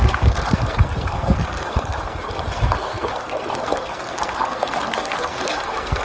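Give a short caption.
Small waves lapping and splashing against shoreline rocks: a steady wash of water.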